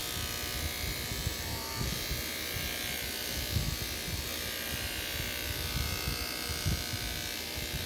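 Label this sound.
hair clippers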